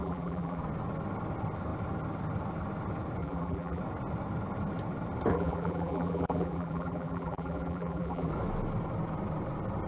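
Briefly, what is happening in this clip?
Truck engine idling steadily while stopped at a light, heard from inside the cab.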